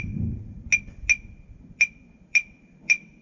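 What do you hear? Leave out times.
Claves struck in a syncopated rhythm, about a dozen sharp, high wooden clicks with a short ring.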